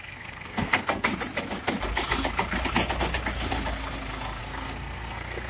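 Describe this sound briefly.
Tractor engine running steadily.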